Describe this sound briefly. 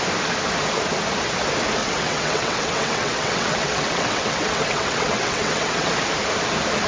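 Small forest stream running over rocks: a steady, even rush of water.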